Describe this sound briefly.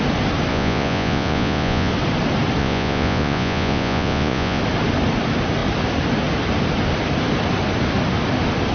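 Waterfall: a loud, steady rush of falling water.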